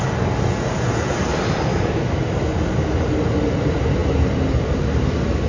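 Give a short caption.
Kintetsu 1400 series electric train rolling into the station platform and slowing, with a steady rumble of wheels and running gear and a faint motor tone.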